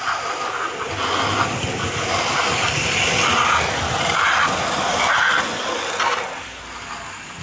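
Running noise of a Hornby TT120 model A4 locomotive and three Mk1 coaches rolling along the track: the motor and wheels rattling on the rails, growing louder as the train passes closest, with two louder rattles about a second apart, then fading as it moves away.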